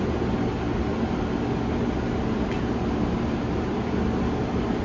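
A room heater running: a steady, even rushing noise, heaviest in the low range. Two faint ticks, just after the start and a little under three seconds in.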